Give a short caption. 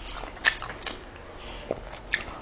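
Close-miked eating sounds: chewing, wet mouth clicks and smacks of rice and chicken curry eaten by hand, with many short clicks throughout.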